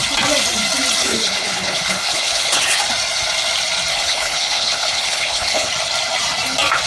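Steady sizzling hiss of food frying in hot oil, with a few light knocks now and then.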